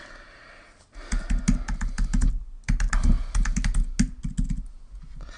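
Typing on a computer keyboard: two runs of quick keystrokes, the first starting about half a second in and the second about two and a half seconds in, with a short pause between.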